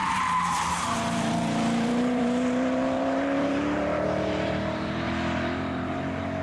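A BMW M3's V8 engine accelerating hard along the track, its pitch rising slowly and steadily as it holds one long gear, after a brief tyre squeal in the first second.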